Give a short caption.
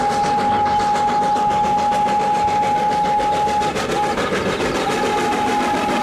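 Full-size locomotive dressed as Thomas the Tank Engine approaching and running past with its passenger coaches: a loud, dense rumble and clatter.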